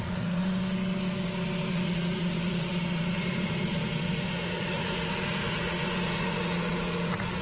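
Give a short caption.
A-10 Thunderbolt's twin TF34 turbofan engines running at high power, heard from inside the cockpit with a steady whine over a broad rumble, as the jet rolls fast along a dirt strip.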